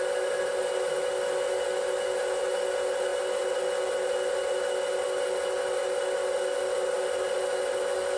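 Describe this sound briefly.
Steady mechanical hum and hiss of machinery in a Class 66 diesel locomotive's engine room, with one strong held tone that does not change.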